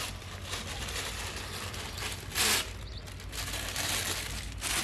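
Paper bread bag crinkling and rustling as it is handled, with a few louder crackles, the loudest about two and a half seconds in.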